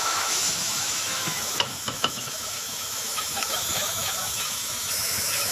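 A steady hiss, with a few light sharp clicks about one and a half and two seconds in.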